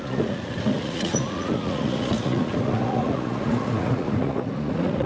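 Zierer Tivoli family roller coaster train running along its steel track, heard from onboard: a steady rumble and clatter of the wheels, with a couple of faint brief squeaks.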